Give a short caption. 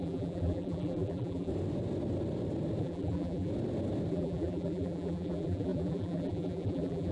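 Steady cabin noise inside an Embraer 190 jet airliner in flight: the wing-mounted GE CF34-10E turbofans and the airflow make an even low rumble with no change in level.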